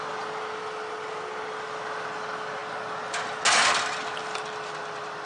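A running oven hums steadily. About three and a half seconds in, a metal cake tin is set down with one sharp clatter onto the oven's wire rack.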